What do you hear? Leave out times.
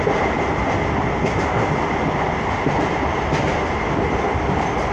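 Suburban electric local train running at speed, heard from inside the carriage: a steady rumble of wheels on the rails with faint clicks as they pass over rail joints.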